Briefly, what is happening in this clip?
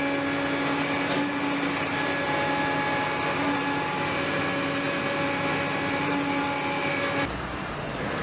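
Steady drone of worksite machinery running, with several steady tones held throughout.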